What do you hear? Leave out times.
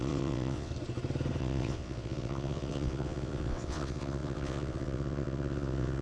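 Motorcycle engine running quietly.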